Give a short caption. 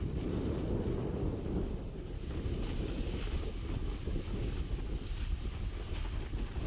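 Wind buffeting an action camera's microphone while sliding down a groomed ski slope, with a steady hiss of snow under the rider.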